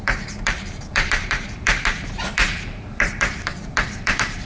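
Chalk writing on a chalkboard: an irregular run of sharp taps and short scratches as each letter is stroked onto the board.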